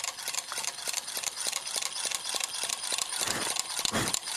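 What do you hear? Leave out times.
Homemade tin-can Stirling engine running over tea lights, its wire crank and linkages clicking in a fast, even rhythm.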